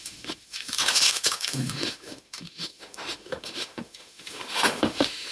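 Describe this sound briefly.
Eating at a table by hand: chewing and crunching bites of a rice meal with raw cucumber and radish, with scattered light clicks and rustles of fingers on plates.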